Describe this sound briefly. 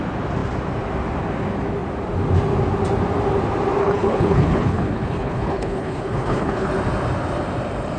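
Steady low rumble of outdoor city background noise.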